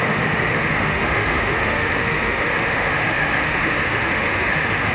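A 1994 Ford F350's diesel engine idling steadily, freshly started after its fuel system was primed.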